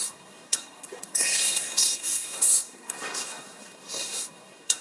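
People slurping noodles off chopsticks, several short sucking slurps. Between about one and a half and three seconds in, a bright chime-like ringing joins in.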